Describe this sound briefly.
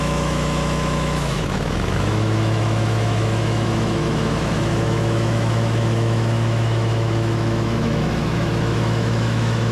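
Lawn mower engine running steadily under load.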